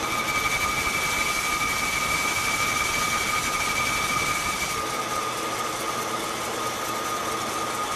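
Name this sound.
bandsaw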